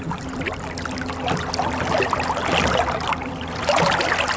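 Water splashing and trickling in irregular bursts.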